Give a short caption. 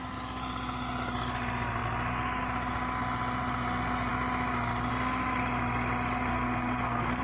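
Belarus 510 tractor's diesel engine running steadily under load as it pulls a tined cultivator through dry soil.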